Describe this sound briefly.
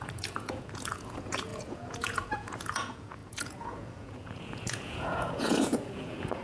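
Close-miked eating of ice cream falooda: wet mouth sounds of biting and chewing, with many sharp clicks from a metal spoon against a glass and the mouth. A few louder noisy bursts stand out.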